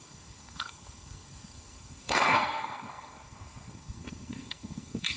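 A single pistol shot about two seconds in, echoing as it fades. Light clicks from handling the gun come before and after it, with a sharper click near the end.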